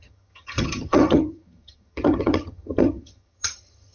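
Loose plastic LEGO pieces clattering as a hand rummages through them in a plastic sorting tray, in two short bursts, with a sharp click near the end.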